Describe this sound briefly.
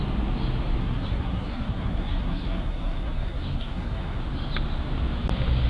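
Steady outdoor background noise.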